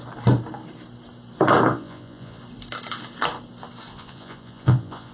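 A few light knocks and clatters of small objects being handled and set down on a tabletop, the loudest a short clatter about one and a half seconds in.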